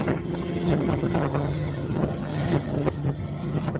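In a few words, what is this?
motorcycle engine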